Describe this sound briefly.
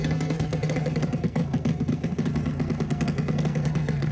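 Junior dragster's single-cylinder engine running at a steady idle.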